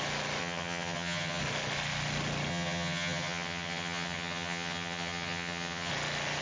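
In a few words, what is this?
rock drill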